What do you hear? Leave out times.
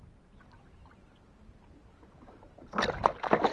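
A hooked peacock bass thrashing in the water at the side of a kayak.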